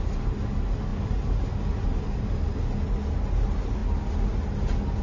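Steady drone of a commercial bakery's gas-fired rotating-hearth bread oven running, a low hum with a faint steady whine above it and a few light clicks.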